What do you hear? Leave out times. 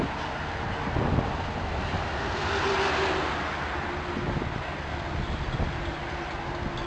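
A heavy vehicle engine running steadily, with a few sharp knocks and clunks over it.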